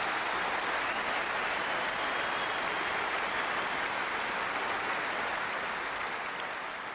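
Applause, a dense, even crowd clapping that slowly fades near the end.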